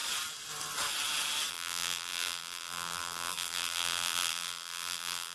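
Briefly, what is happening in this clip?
Craftsman scroll saw running, its fine blade stroking rapidly up and down as it cuts through a wooden sign blank: a steady buzz that rises and dips as the workpiece is fed and turned.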